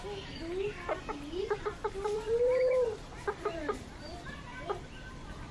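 Shamo game chickens clucking in short calls, with one longer drawn-out call that rises and then falls about two to three seconds in.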